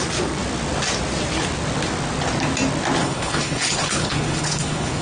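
A few faint, sharp clicks and taps from hand work at a stopped metal lathe while a cutter is touched off, the loudest about four seconds in, over a faint steady low hum.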